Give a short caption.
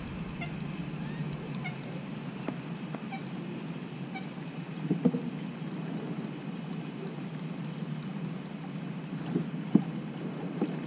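A few light knocks and clicks in a canoe, scattered over a quiet outdoor background.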